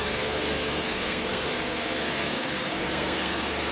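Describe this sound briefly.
Touchless car-wash gantry's high-pressure water jets spraying onto a foam-covered car at the water rinse stage.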